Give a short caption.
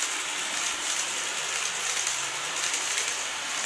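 N-gauge model trains running on track: a steady whirring hiss with fast, dense clicking of the small wheels over the rail joints.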